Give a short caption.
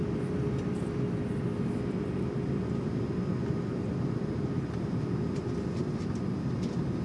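Steady low rumble inside the cabin of an Airbus A330-300 as it taxis.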